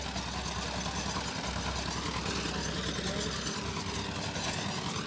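Engine of a well-drilling rig running steadily, a constant low hum with no change in speed.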